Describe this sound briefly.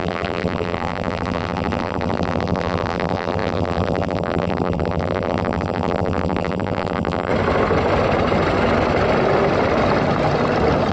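Tractor-powered forestry wood chipper chipping logs fed in by its crane grapple.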